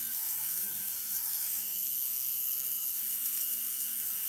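Electric tattoo machine buzzing steadily while tattooing skin.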